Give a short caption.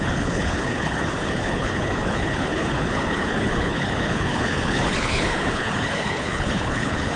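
Rushing whitewater of a river rapid: a loud, steady rush of water noise close to the microphone, with no break.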